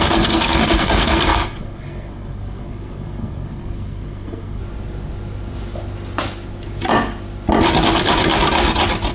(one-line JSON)
{"title": "Poznan, Mateckiego street, kitchen - carrot grating", "date": "2012-08-26 20:10:00", "description": "grating carrots for a cake", "latitude": "52.46", "longitude": "16.90", "altitude": "97", "timezone": "Europe/Warsaw"}